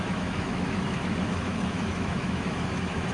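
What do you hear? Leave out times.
Steady low mechanical hum of a powered-up Mori Seiki MV-Junior CNC vertical machining center.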